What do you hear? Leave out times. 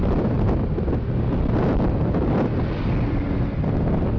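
Loud, steady wind buffeting on the microphone of a camera riding on a moving scooter, covering everything else.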